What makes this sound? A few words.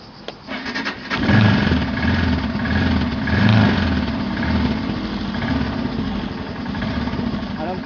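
motorcycle engine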